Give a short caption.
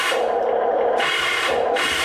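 Electric motors and actuators of a HUINA 1580 full-metal RC excavator whining as the boom, arm and bucket are worked. The sound switches abruptly several times between a bright, high whine and a lower hum as different functions start and stop.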